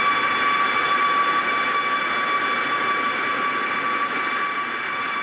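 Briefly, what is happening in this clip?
Steady high whine and rush of a parked jet airliner's turbines running, with pitched tones that hold constant throughout.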